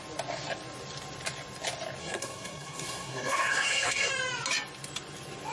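A metal spoon clicks and scrapes against a tin and a ceramic pot as thick palm nut cream is scooped and spread. About halfway through comes a long, high cry that rises and falls in pitch, and another one starts near the end.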